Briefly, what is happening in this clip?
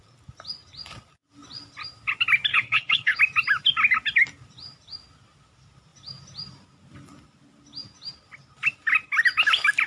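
Olive-winged bulbul singing.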